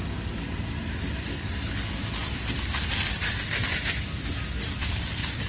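Outdoor ambience under a tree: a steady low rumble with faint scattered rustling and clicks, and one brief sharp high-pitched sound about five seconds in.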